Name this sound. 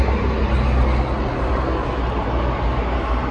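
diesel engine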